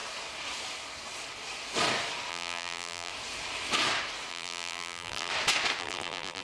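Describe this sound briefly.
Steam locomotive 3801, a NSWGR C38 class 4-6-2, working hard at walking pace up a grade.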